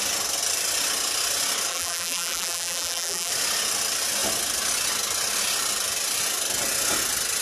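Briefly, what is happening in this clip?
Hand-cranked poultry curtain winch being turned, its gears rattling against a steady background noise.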